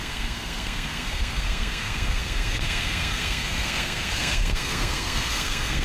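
Surf breaking and washing over rocks, with wind buffeting the microphone in low gusts; a louder rush of water and wind about four and a half seconds in.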